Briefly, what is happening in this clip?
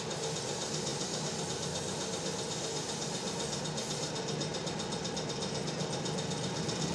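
Air compressor running steadily, with the hiss of a gravity-feed paint spray gun spraying.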